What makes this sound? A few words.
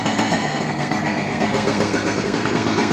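engine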